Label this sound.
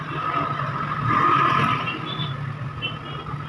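mechanical hum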